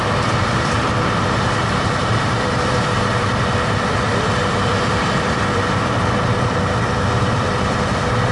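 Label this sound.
truck engine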